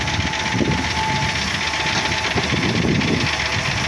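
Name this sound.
excavator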